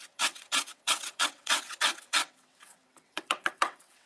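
Chef's knife chopping a graham cracker into crumbs on a plastic cutting board: rapid sharp chops, about five a second, then a short pause and a quicker run of chops near the end.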